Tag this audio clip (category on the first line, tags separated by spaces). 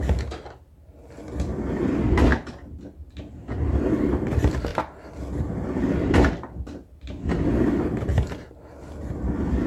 Sound effects > Objects / House appliances
close drawer foley kitchen open Phone-recording slide